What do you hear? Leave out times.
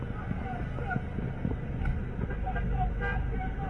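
Idling school bus and road traffic at an intersection with people shouting, and a few sharp knocks.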